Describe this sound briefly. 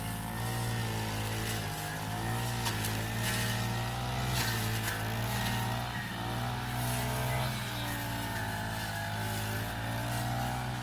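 Petrol brush cutter running steadily at working speed, its pitch wavering slightly as it cuts through tall grass and weeds.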